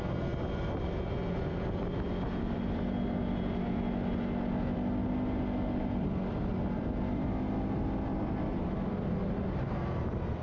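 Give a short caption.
Four-wheeler (ATV) engine running as it cruises down a paved street, heard from on board with wind and road rumble.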